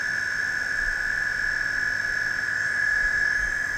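DJI Mavic brushless drone motor spinning a cooling-fan impeller at a steady speed: a steady high-pitched whine, running quietly.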